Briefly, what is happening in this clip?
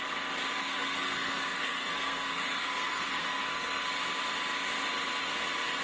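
Automatic wood-turning copy lathe running.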